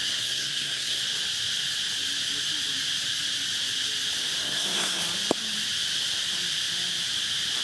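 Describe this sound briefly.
Steady chorus of forest insects, a dense high buzz that holds without a break.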